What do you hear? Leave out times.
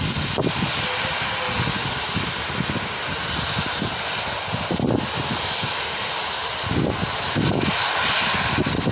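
Jet engines of a Boeing 737-400 freighter running as it moves along the runway: a steady jet roar with a faint high whine, broken by irregular low rumbling gusts.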